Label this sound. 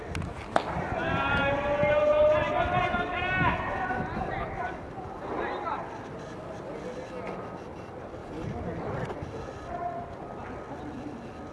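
voices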